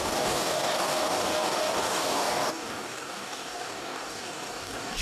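A canister vacuum cleaner running with a steady whine cuts off abruptly and gives way to the quieter steady hiss of water boiling in a pot. Near the end, a sudden much louder noise with a heavy low rumble starts.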